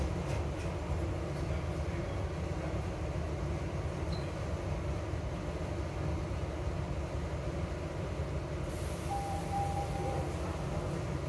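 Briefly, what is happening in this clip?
SEPTA Broad Street Line subway train standing at a station, its equipment giving a steady hum.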